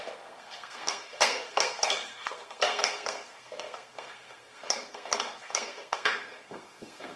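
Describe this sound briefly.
Wooden spoon stirring shredded potatoes in a stainless steel mixing bowl: irregular scrapes and knocks against the metal, with a little ring from the bowl.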